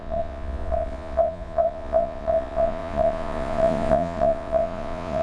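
Samsung Galaxy S9 loudspeaker giving a rapid run of about a dozen short, identical beeps at one pitch, unevenly spaced, over a low steady hum. The beeps show that the phone's sound is working again after a reboot.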